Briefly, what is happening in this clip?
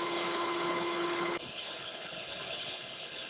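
A woodworking planer runs with a steady hum as wooden strips are fed through it.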